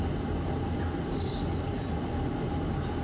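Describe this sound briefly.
Steady low rumble of a car's engine and tyres on the road, heard from inside the cabin while driving.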